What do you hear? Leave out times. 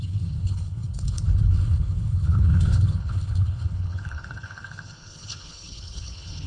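Denon DHT-S218 soundbar with a Polk Audio MXT12 subwoofer playing a surround demo soundtrack, recorded in the room: forest ambience with birds chirping over deep bass swells from the subwoofer.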